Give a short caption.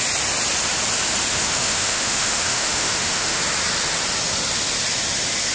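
Sedudo waterfall plunging down a tall cliff, heard as a steady, even rush of falling water.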